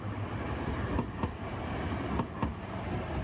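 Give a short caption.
Alstom Citadis Dualis tram-train running past and pulling away.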